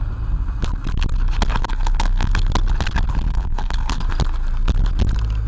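Car cabin noise: steady engine and road rumble, with a quick, irregular run of clicks and knocks, several a second, starting about half a second in and stopping near the end.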